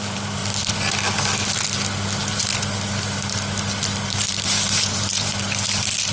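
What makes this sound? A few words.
plastic strip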